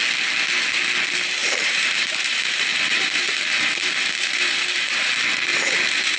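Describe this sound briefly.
Stick-welding arc crackling and sizzling steadily as a 6013 electrode at 60 amps lays a weld bead along a snowmobile ski's wear bar.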